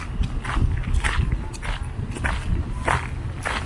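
Footsteps on a desert dirt trail, about two steps a second, each a short scuffing crunch, over a steady low rumble.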